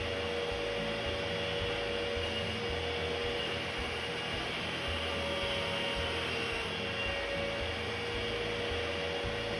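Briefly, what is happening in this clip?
Small electric power tool running steadily with a whine, spinning a diamond sharpening bit while a steel ACP-sheet grooving cutter is held against it to sharpen its teeth. The pitch of the whine shifts a little now and then.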